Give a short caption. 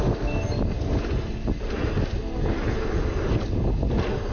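A mountain bike running fast down a rough trail: a steady low rumble of wind buffeting the microphone, broken by frequent knocks and rattles as the bike hits bumps.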